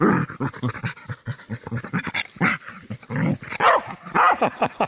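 Russian spaniel rolling on its back in the grass, giving a rapid run of short grunting, growling play noises, with several louder sharp barks among them.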